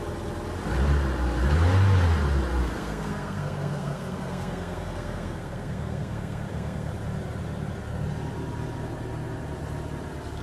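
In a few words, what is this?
car engine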